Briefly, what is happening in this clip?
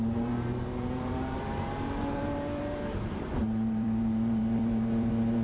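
BMW E30 320i's straight-six engine heard from inside the cabin as the car pulls away from a pit stop.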